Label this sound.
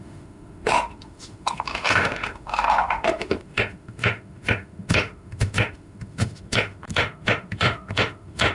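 knife chopping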